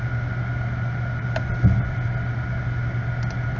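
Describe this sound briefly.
Computer keyboard being typed on.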